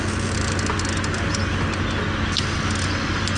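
A steady low mechanical hum and rumble, like a motor running at a distance, with a couple of faint brief clicks.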